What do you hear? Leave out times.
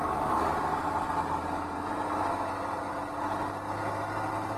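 School bus engine running under way, heard from inside the cab.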